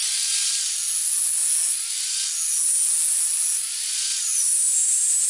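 Angle grinder fitted with a toothed saw disc cutting into a wooden blank as it spins on a lathe. Its high whine sags in pitch and recovers every second or two as the blade is fed into the wood.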